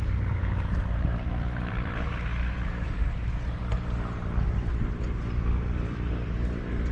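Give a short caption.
A steady, low engine drone with an even hum that holds unchanged throughout.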